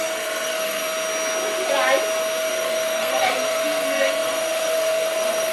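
Canister vacuum cleaner running steadily, its motor giving a constant whine over a hiss of rushing air.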